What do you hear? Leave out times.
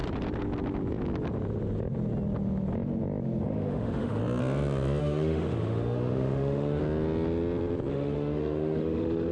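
Sport motorcycle engines accelerating hard, their pitch climbing and dropping back again and again as they shift up through the gears.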